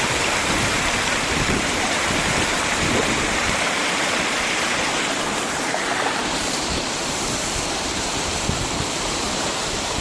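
Shallow mountain river rushing over rocks and rapids close to the microphone: a steady hiss of fast-flowing water.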